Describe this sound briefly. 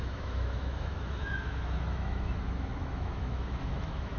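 Steady low wind rumble on the microphone of a camera riding on an electric bike, over street traffic noise.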